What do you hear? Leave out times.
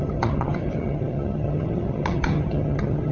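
Soft clicks of the buttons on a Xiaomi Mijia projector's remote control being pressed, about a dozen at uneven intervals and often in quick pairs, over a low steady hum.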